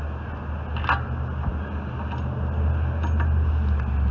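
A sharp metallic clink about half a second in, then a few lighter ticks, over a steady low hum that stops shortly before the end.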